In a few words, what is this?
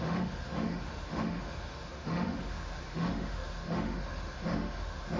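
truck engine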